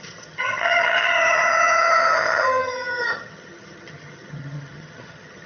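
A rooster crowing once: one loud call of nearly three seconds that drops in pitch at the end.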